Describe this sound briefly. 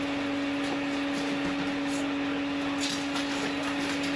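Steady engine hum of the ready-mix concrete wagon running during the pour.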